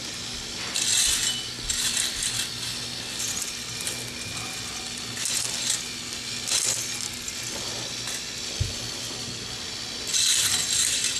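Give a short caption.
K'nex roller coaster running: plastic cars rolling and rattling along the plastic track, a steady whir beneath repeated clicks and clatters.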